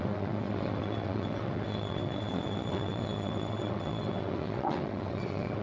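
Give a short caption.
Steady loud rumble and hum of sugar-factory machinery at the cane-unloading crane, broken by a few sharp clanks.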